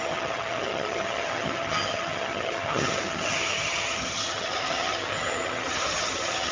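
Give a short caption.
CNC lathe running a straight-turning pass: the spindle turns the bar while the turret-mounted tool cuts along it. A steady machine hum with two whining tones.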